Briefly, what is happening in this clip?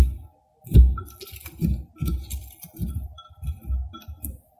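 Chopsticks tossing shredded cabbage in a bowl.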